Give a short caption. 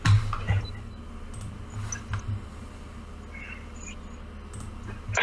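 A few short clicks and knocks.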